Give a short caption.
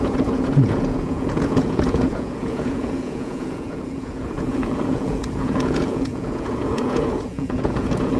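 Mountain bike rolling down a dirt jump trail: tyre and wind rumble with scattered clicks and rattles, over a steady buzz from the rear freehub as the bike coasts.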